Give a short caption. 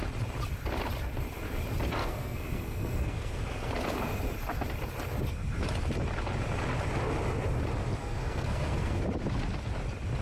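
Mountain bike running fast down a dirt trail: heavy wind rumble on the microphone, tyre noise and frequent clattering knocks from the bike over rough ground.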